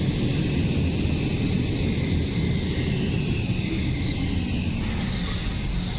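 Helsinki metro train rumbling along the platform as it slows, its motor whine falling in pitch and dying away about four and a half seconds in.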